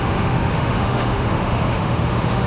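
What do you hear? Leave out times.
A steady low rumble of store background noise, with a few faint knocks from the camera being handled close against a jacket.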